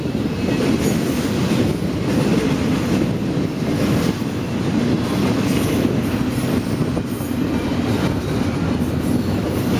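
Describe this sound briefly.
Double-stack intermodal freight cars rolling past, a steady rumble with wheels clicking over rail joints and thin squeals at times.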